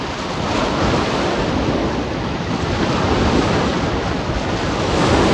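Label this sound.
sea waves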